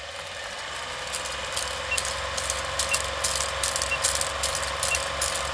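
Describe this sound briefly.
Film projector running with a fast, even clatter and a steady hum.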